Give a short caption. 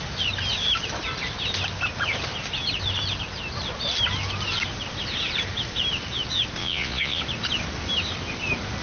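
A flock of young chickens feeding, keeping up a constant stream of short high cheeps and soft clucks.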